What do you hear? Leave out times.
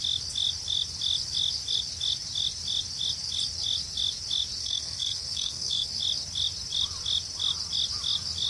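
Insects, crickets, chirping in a garden.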